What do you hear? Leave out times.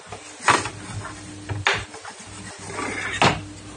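3D-printed plastic R2-D2 dome mechanism being handled: its parts scrape and rattle in two longer stretches, with several sharp clicks between them.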